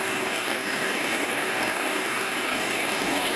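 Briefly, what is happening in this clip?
Gearation toy gear set running: its small battery motor and meshing plastic gears whir steadily.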